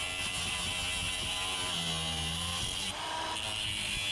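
A motor running steadily with a buzzing drone, dipping briefly about three seconds in.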